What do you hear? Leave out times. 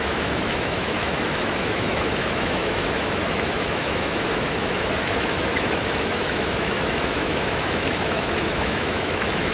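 Heavy rain pouring steadily onto foliage and wet paving, with water streaming off a roof edge.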